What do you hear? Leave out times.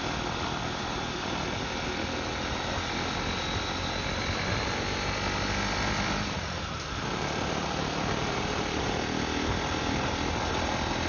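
Motorcycle engine running steadily while riding.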